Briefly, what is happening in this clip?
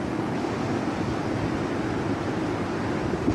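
Steady rushing of a muddy stream in flood, an even noise of fast-flowing water.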